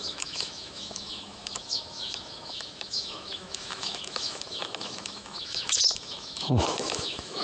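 Barn swallows giving alarm calls: many short, high chirps, with a louder call about five and a half seconds in. The calls are the birds mobbing a person close to their nest of chicks to drive him away.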